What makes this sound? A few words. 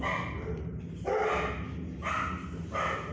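dog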